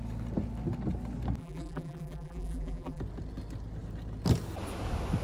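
Car driving on a wet road, heard from inside the cabin: a steady low rumble of road and engine noise, giving way about four seconds in to a louder rushing hiss.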